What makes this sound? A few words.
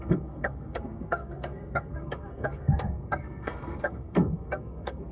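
turn signal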